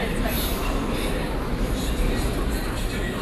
Taipei, Taiwan - Taipei MRT Station
Taipei MRT Station, Sony PCM D50 + Soundman OKM II